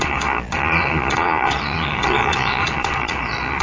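President Grant AM-SSB CB transceiver receiving band noise through its speaker, with faint snatches of signal fading in and out as it is tuned across the band. Over it comes a quick run of sharp clicks from the detented channel selector stepping from channel to channel.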